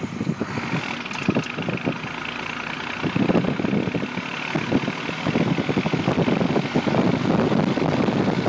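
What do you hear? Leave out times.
1993 first-gen Dodge Ram's 5.9 L 12-valve Cummins turbodiesel, injection pump turned up, pulling hard through the gears and rolling coal, with its pitch rising and falling as it revs.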